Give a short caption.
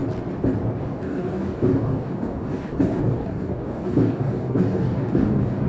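Boots of a formation of airmen marching in step on pavement, a steady rhythm of many footfalls together that grows louder as the formation draws near.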